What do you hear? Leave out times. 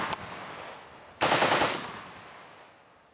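Heckler & Koch G36 5.56 mm rifle firing five bursts of fully automatic fire, each trailing off in an echo.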